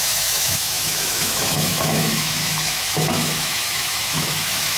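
Spice masala sizzling steadily in a hot non-stick pan, with a few soft knocks about two and three seconds in as sliced button mushrooms are tipped in.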